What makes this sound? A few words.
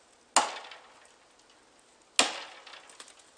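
axe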